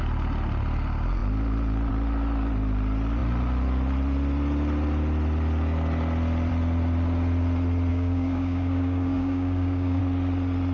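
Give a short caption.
2006 MV Agusta F4 CC's 1078 cc inline-four engine running as the bike rides at low, steady speed.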